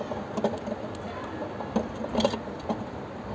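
Small clicks and rattles of a motorcycle headlight bulb, its holder and wiring being handled as the bulb is seated in the headlamp, with a sharper cluster of clicks about two seconds in.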